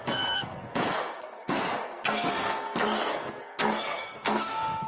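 A shot timer gives a short beep about a third of a second in. A pistol then fires a string of single shots, one every half second to second, at steel plates, and several hits leave a short metallic ring.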